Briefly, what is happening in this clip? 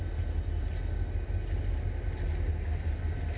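Freight train hauled by diesel locomotives, including EMD SD60s, passing close by.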